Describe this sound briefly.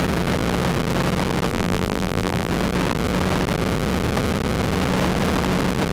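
Motorcycle engine running steadily at cruising speed, its hum holding near one pitch, under heavy wind and road noise on the bike-mounted dashcam's microphone; very loud and close to clipping.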